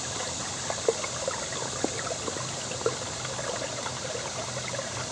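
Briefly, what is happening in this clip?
Shallow woodland stream trickling gently over rocks, a steady even rush of water.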